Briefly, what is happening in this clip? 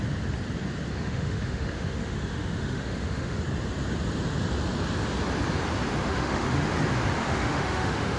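Heavy ocean surf breaking and washing ashore, with wind rumbling on the microphone.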